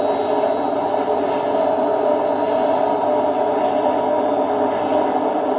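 Indesit IWD71251S washing machine running: a steady drum and motor noise with a thin high whine that climbs slowly in pitch.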